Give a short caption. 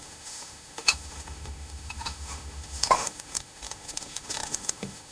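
Hand tools clinking and scraping on metal as a 6 mm Allen wrench loosens the timing belt tensioner.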